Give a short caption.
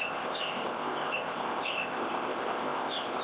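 Steady rushing of a waterfall and river rapids.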